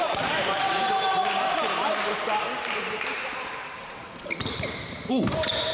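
A basketball being dribbled on a hardwood gym floor, with voices talking in the background.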